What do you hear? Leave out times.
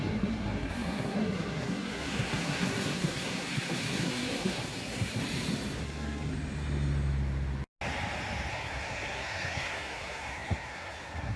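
Electric-locomotive-hauled InterCity passenger train passing at speed, its coaches' wheels clattering over the rails.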